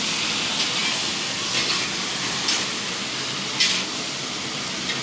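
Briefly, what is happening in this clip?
Vegetables frying in a large wok over a gas burner: a steady sizzle.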